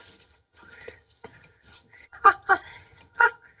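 A person's voice giving a few short grunting "uh" sounds in the second half, after faint rustling and handling noise from plush toys being moved.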